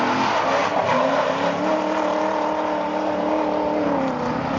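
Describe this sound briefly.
Two drift cars' engines revving hard through a tandem drift, their pitch repeatedly climbing and dropping with throttle and gear changes. Tyres squeal and skid beneath.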